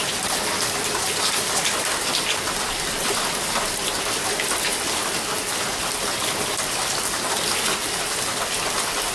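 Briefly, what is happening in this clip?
Steady rain falling: an even, constant hiss with scattered sharper drop taps.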